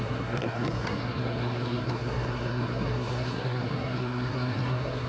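Diesel engine of a Scania K230UB Euro 4 city bus idling in the cabin with a steady low drone. A sharp click is heard about half a second in, with a lighter one just after.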